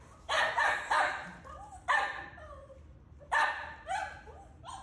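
Small puppy barking: short, sharp barks in three bunches, about seven in all.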